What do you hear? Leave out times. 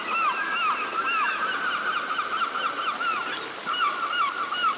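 Shallow stream running over rocks, a steady rush of water.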